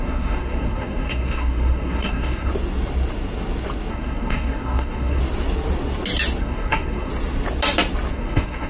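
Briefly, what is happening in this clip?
Metal fork and spoon clinking and scraping against a ceramic plate while eating spaghetti, several sharp clinks spread out.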